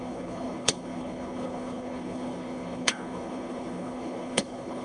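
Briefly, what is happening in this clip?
Transmit/receive relay inside a Realistic TRC-480 CB radio clicking each time the radio is keyed and unkeyed.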